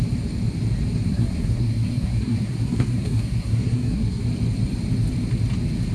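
Steady low rumble of cabin noise inside an Airbus A330-300 airliner in descent: engine and airflow noise heard from a window seat.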